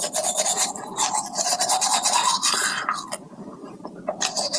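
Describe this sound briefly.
Teeth being brushed with a manual toothbrush: faint, quick, irregular scrubbing strokes with short pauses.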